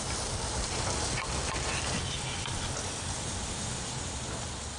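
Steel knife and fork cutting a grilled steak on a plate, clinking sharply against the plate a few times, over a steady hiss and low rumble.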